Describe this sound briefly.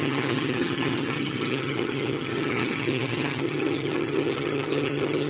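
Tron fan's electric motor running with a steady hum, its worn, seizing bearing just sprayed with lubricant to free it.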